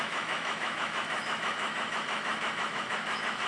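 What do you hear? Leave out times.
Ford 6.0L Power Stroke V8 turbodiesel idling roughly just after starting, its loudness pulsing unevenly. It is misfiring on several cylinders because air is still trapped in the high-pressure oil rail, and it runs badly until that clears.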